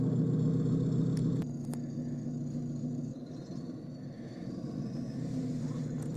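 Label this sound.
miniature locomotive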